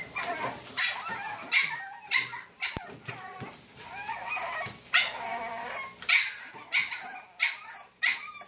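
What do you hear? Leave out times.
A litter of Boston terrier puppies yipping and barking, many short high yips in quick, irregular runs.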